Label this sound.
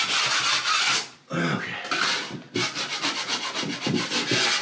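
putty knife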